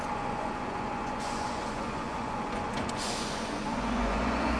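City street traffic noise, with the low engine rumble of a heavy vehicle such as a bus or truck growing louder near the end.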